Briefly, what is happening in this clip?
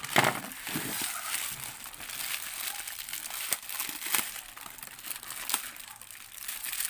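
Thin plastic courier pouch crinkling and rustling as it is cut open with scissors and pulled apart, with scattered sharp crackles of the plastic.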